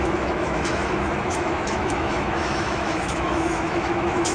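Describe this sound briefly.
Steady outdoor background noise with a continuous low drone.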